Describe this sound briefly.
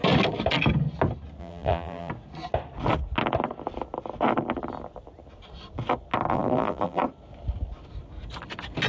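Handling noise from a phone being moved about with its lens covered.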